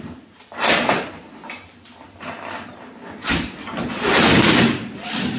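Handling noise of objects being knocked and dragged: a knock about a second in, another about three and a half seconds in, and a louder scraping clatter about four and a half seconds in.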